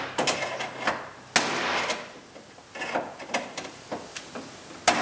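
Metal clanking inside a car's hollow steel door as the window regulator is shifted and worked loose: several sharp knocks with short scraping rattles between them.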